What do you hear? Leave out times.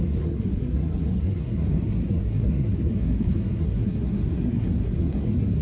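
Steady low rumble of an airliner's engines and rushing air, heard from inside the passenger cabin on landing approach, with a faint steady hum underneath.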